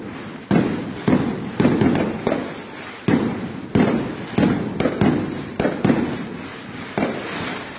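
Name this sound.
fireworks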